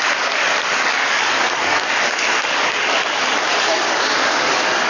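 Audience applauding: steady clapping from a crowd of many people.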